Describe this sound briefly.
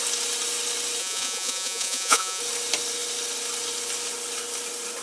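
Shallot and garlic frying in butter in a sauté pan, with occasional sharp clicks of a spatula against the pan. After chopped tomatoes and chickpeas go in.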